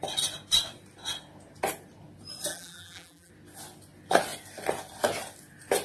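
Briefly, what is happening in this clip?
Steel spoon clinking and scraping against a stainless steel bowl while stirring a thick flour-and-semolina batter.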